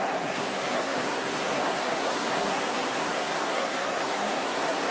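The steady, dense din of an indoor swimming pool hall during a race: swimmers splashing and spectators' voices blurred together by the echo into an even wash of noise.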